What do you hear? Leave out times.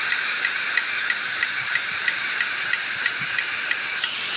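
Opened Hitachi Deskstar 7K250 hard drive running.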